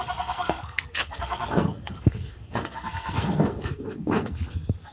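Farm animals calling: several quavering cries in quick succession in the first few seconds.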